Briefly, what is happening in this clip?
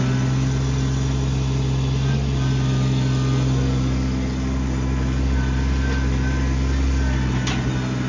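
Kubota compact tractor's diesel engine running at a steady speed while the front loader works, with a low rumble that swells and drops a few times.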